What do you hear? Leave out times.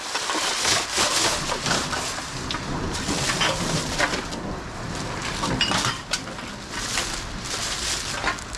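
Empty aluminium drink cans clattering and clinking as they are tipped and sorted out of a plastic bag into a bin heaped with cans, the bag rustling as it is handled.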